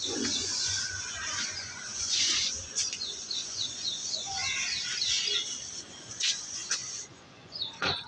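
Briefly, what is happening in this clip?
A small bird singing repeated runs of quick, short chirps, several times over. A few sharp clicks come in between.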